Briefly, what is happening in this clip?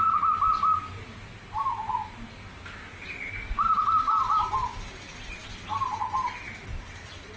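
Zebra dove (perkutut) cooing.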